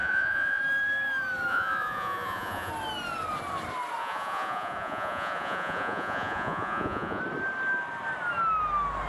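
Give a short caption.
Emergency sirens of a fire department aerial ladder truck and a police SUV, wailing up and down out of step with each other and growing louder as they approach, over steady highway traffic noise and wind.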